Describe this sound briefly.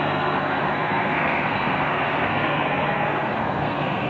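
Jet noise from a Boeing 747-400F freighter's four turbofan engines as it rolls out and slows after landing.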